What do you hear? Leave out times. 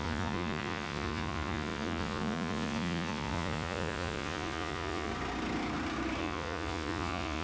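Handheld power tool cutting through a car's rusted sheet-metal roof, a loud steady cutting noise.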